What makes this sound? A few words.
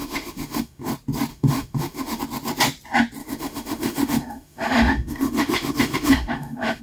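wire brush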